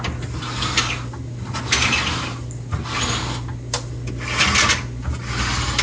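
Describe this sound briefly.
Plastic refrigerator turntable trays spun back and forth by hand.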